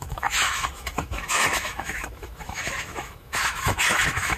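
A paperback picture book being handled: several soft rustles and scrapes of paper and cover.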